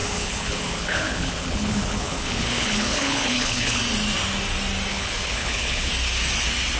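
Aerosol cleaner spraying in a continuous hiss that grows a little stronger about two seconds in, dissolving deposits caked on engine parts.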